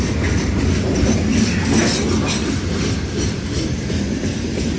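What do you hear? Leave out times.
Diesel freight train passing close by.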